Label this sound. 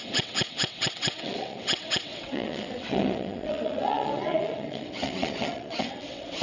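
gun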